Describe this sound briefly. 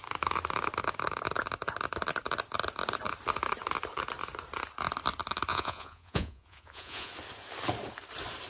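A spiral-bound notebook handled close to the microphone: a dense run of papery scratching and crackling as its pages and cover are worked with fingers and nails.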